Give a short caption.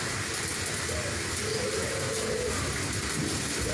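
Doves cooing.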